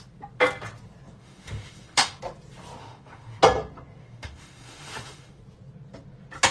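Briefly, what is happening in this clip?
Kitchen cupboard doors and items knocking and clicking several times.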